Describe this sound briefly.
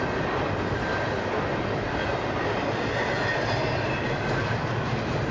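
CSX double-stack intermodal freight train passing close by: the steady rolling noise of its container well cars' steel wheels on the rails, with faint high tones now and then.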